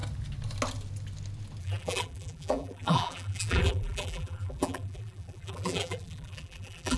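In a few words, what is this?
hand tools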